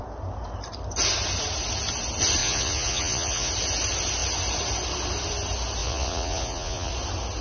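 Steam hissing off the hot tent stove. It starts suddenly about a second in, grows louder about a second later, then holds steady.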